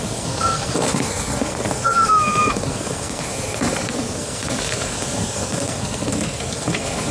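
Very young puppy moving about on a quilted blanket: faint rustling and a few soft taps, with a short high squeak that dips slightly in pitch about one and a half seconds in.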